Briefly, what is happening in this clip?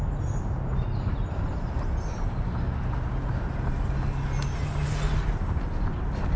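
Steady rumble of road traffic.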